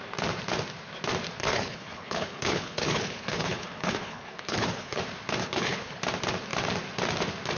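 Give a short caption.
Maltese daytime fireworks going off in a long barrage.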